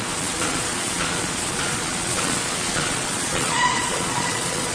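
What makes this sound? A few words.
printing press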